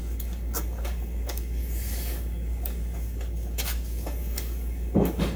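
Scattered light clicks and a brief rustle of small plastic wire-harness connectors and cables being handled and seated inside an opened DLP projector, over a steady low hum.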